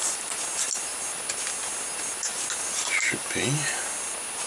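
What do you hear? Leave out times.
Handling of a steel ruler and a plastic drinking straw on a cutting mat: scattered light clicks and taps.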